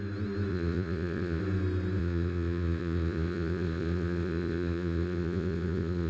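Home-built Aeroquad quadcopter's electric motors and propellers humming steadily in flight, several fixed pitches layered, heard from the onboard camera. The hum swells up quickly after an abrupt drop at the start.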